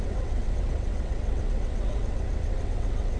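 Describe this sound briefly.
Steady airliner cabin noise: the constant low drone of the jet's engines and air, with no rise or fall and a faint thin steady whine above it.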